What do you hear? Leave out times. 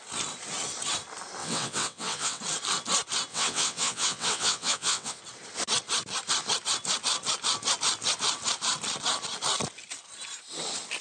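Hand saw cutting through the thin top of a dead, dry conifer trunk with quick, even back-and-forth strokes.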